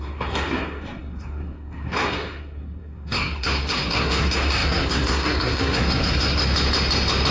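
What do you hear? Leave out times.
Hydraulic breaker on a Cat mini excavator hammering into a concrete floor.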